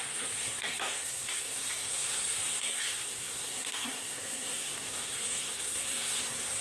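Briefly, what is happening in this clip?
Metal spatula stirring and scraping chicken and potato chunks in a wok, with steady sizzling and irregular clinks of the spatula against the pan.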